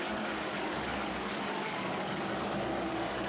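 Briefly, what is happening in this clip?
A field of NASCAR Whelen Modified race cars running at speed around the oval. Their V8 engines make a loud, steady drone with no let-up.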